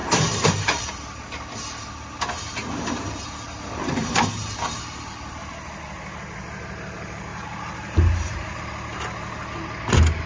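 Metal drawers in a truck service-body compartment sliding and clacking shut, with sharp latch clicks. Later come two heavy thumps about two seconds apart as the compartment door is swung shut. A steady low engine hum runs underneath.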